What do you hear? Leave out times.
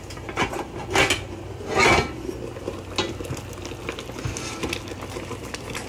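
Metal clinks and clanks on a stainless steel pan: scattered sharp knocks.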